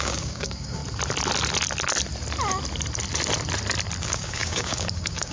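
Crackling and rustling of dry leaves and ground litter, with scattered small crackles and a sharper one about two seconds in. A faint short squeak follows shortly after.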